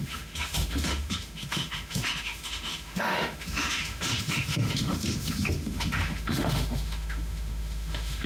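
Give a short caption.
West Highland white terrier puppies playing, with many short barks and whimpers coming at uneven intervals.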